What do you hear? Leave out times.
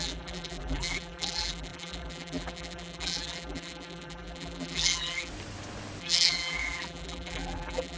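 15-day-old kittens mewing.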